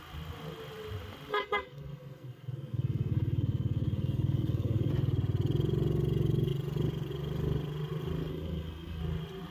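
Two quick toots of a motorcycle horn about a second in, then the motorcycle's engine runs louder for several seconds before easing off.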